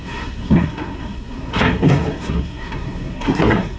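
Several knocks and bumps from a wooden dresser's drawers and doors being opened and shut while clothes are pulled out, the loudest knock near the end.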